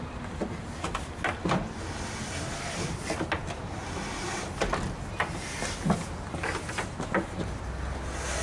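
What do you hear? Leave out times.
Plastic sit-on-top kayak being handled on a pickup's roof rack: a string of sharp knocks and clunks as the hull bumps the rack and truck.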